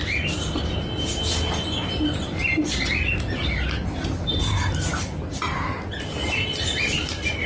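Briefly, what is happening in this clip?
Eating sounds: chewing and small wet mouth clicks of a person eating a meal of rice, dal and chicken curry, repeated many times. Short high chirps recur behind it, like small birds calling.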